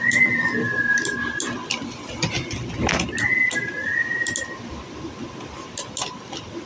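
Computer mouse and keyboard clicking at irregular intervals, with one sharper click about three seconds in. Two high whistle-like tones, each about a second and a half long, come at the start and just after the loud click.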